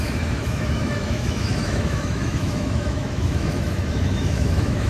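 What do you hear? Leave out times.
Intermodal freight train cars rolling past: a steady, loud rumble of steel wheels on the rails with some clickety-clack.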